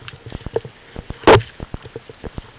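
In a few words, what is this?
camera handling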